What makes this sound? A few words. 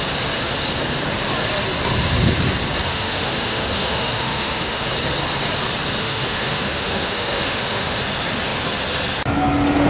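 steam locomotive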